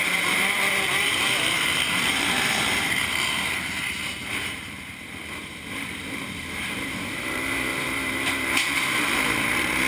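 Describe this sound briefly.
Motocross bike engines idling and being revved on the starting line.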